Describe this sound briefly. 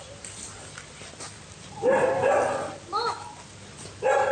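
A young American pit bull terrier gives short barks and whines in separate bursts.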